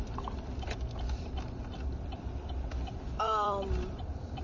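Steady low road rumble inside a car's cabin, with a few faint clicks. About three and a half seconds in there is one short vocal sound with a slightly falling pitch.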